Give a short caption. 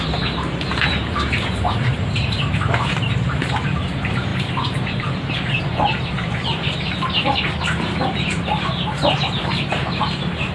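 Several cats eating homemade wet food from bowls, with many small irregular clicks and smacks of chewing and lapping over a low steady hum.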